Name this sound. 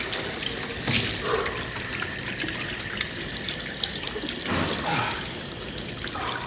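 water tap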